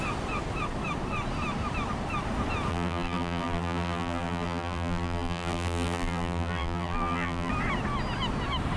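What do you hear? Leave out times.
Surf breaking and washing on a beach, with wind buffeting the microphone.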